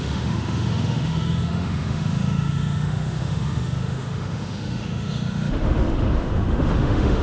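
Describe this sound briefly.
Motorcycle engine running at cruising speed, with wind rushing past.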